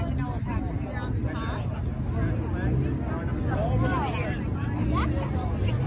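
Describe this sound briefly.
Crowd chatter in the grandstand over the low, steady drone of the enduro field's four- and six-cylinder car engines.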